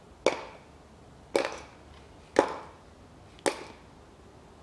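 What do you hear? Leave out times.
Small bolts, just unscrewed from the oil pickup and the plate under the crankshaft of a Toyota 3S-FE engine, dropped one at a time into a plastic container.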